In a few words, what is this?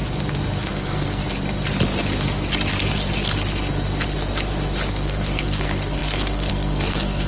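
dough handling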